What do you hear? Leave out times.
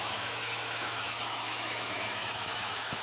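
Steady drone and hiss of heavy machinery running.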